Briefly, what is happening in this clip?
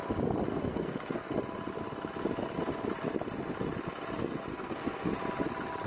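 Two-wheel walking tractor's single-cylinder diesel engine running steadily under load, with its steel cage wheels churning and splashing through flooded paddy mud.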